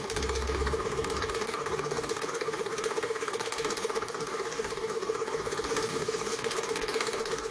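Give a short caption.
Stirlingkit Retrol model horizontal steam mill engine running smoothly at a steady speed: a fast, even beat over a steady hum, beautifully quiet.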